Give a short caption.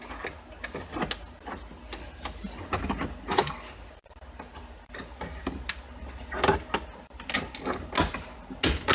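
Irregular clicks, taps and plastic rattles as a car's dash control unit is pried loose with two hard tools pushed into its release holes.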